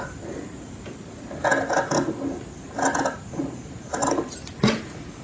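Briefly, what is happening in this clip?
Scissors snipping through wool fabric in about four short runs of quick cuts.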